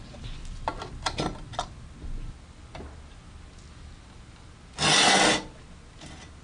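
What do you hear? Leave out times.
A screwdriver scraping and clicking against the screws and gears of an old rusty manual playing-card shuffler as it is taken apart, with small metal parts knocking and tapping on the metal casing and the wooden bench. Sharp clicks and knocks come on and off throughout.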